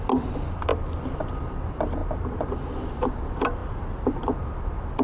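Small irregular clicks and taps of a screwdriver working the terminal screws inside an EV charger's wiring compartment, loosening the wires, with one sharper click about a third of a second in.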